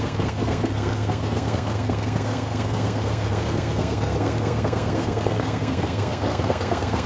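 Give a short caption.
426 Hemi V8 of a 1968 Plymouth Barracuda Super Stock drag car, with twin four-barrel carburettors, running steadily and loud.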